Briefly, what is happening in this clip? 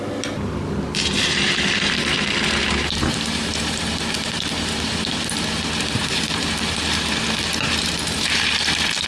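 Thin egg-coated beef slices frying in an oiled pan.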